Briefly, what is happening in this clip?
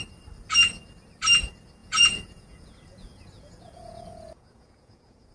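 Grey francolin calling.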